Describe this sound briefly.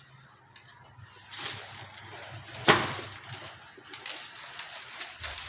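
Handling noise from a hand rubbing and tapping a varnished wooden board: scattered light clicks and a brief rustle.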